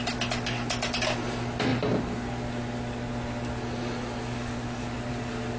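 A quick run of light clicks from engine parts being handled at the bench, then a single knock about one and a half seconds in. After that only a steady low hum.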